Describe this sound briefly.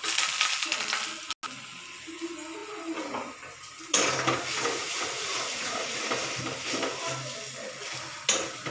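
Chopped onions sizzling as they fry in oil in a kadai, with a spatula scraping and knocking against the pan as they are stirred.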